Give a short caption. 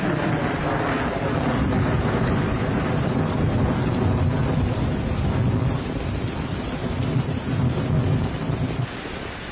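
Heavy rain pouring steadily during a thunderstorm, with thunder rumbling.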